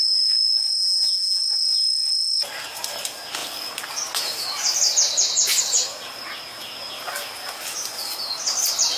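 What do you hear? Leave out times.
Forest insects.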